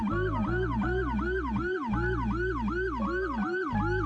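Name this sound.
siren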